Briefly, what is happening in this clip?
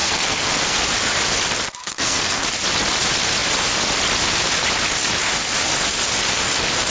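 A knife cutting and scraping through a crumb-foam seat pad, giving scattered light clicks.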